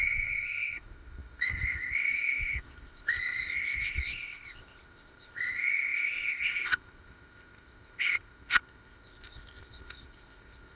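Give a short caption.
Peregrine falcon calling.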